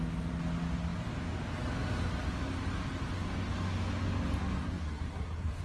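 Steady urban road traffic with the low hum of running vehicle engines.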